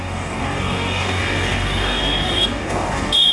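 Deep steady rumble of idling bus engines and road traffic, with two long high-pitched steady tones, the second starting about half a second before the end and louder.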